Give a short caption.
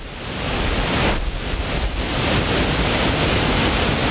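Large waterfall swollen with muddy floodwater after a downpour, plunging off a sea cliff into the sea: a steady, dense rushing of falling water and surf, with wind buffeting the microphone.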